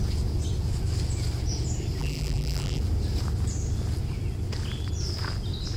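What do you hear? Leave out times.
Several birds chirping and calling in short, scattered notes from the trees over a steady low background rumble.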